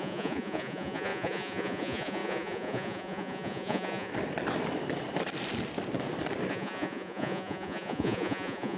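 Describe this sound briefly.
Fireworks going off in a dense, unbroken barrage of rocket bangs and crackling, with many sharp reports overlapping throughout.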